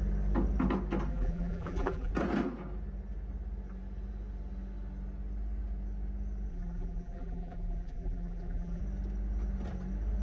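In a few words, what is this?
excavator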